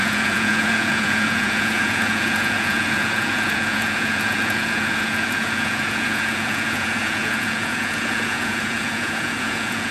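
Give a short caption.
Food processor motor and blade running steadily, blending basil, pine nuts, garlic, olive oil and Parmesan into pesto. It switches on suddenly and keeps an even whirring hum, easing slightly in loudness as it runs.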